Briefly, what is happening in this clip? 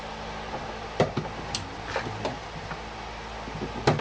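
Scattered sharp clicks and knocks of door-handle and lock parts being handled against the metal shell of a Chevrolet Impala's door, over a steady low hum.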